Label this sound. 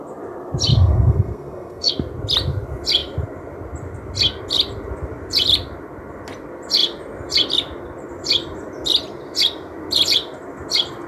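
bird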